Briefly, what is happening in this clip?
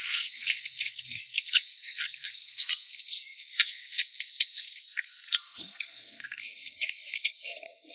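A person eating: chewing, with many small clicks and clinks of tableware, over a steady high hiss.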